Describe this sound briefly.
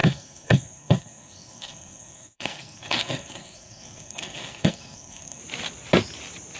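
Machete blade striking wooden sticks on the ground.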